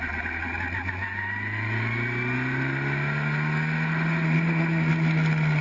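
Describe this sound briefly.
Onboard sound of a small open-wheel formula race car's engine running at high revs, the note sagging slowly.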